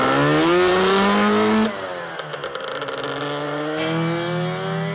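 Lambretta scooter with a 275cc Targa Twin two-stroke twin-cylinder engine accelerating hard as it rides away. The engine note rises for about two seconds, drops sharply at a gear change, then climbs again, fainter with distance.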